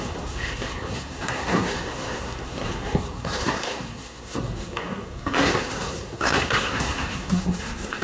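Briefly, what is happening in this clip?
Marker tip scratching and rubbing on paper in quick repeated shading strokes.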